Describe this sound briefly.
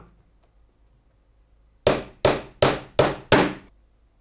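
Hammer driving small one-inch round-head nails through a wooden lat into a cedar beehive roof frame.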